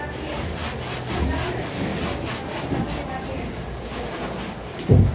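Paint being rubbed onto canvas in quick repeated strokes, with two dull thumps near the end.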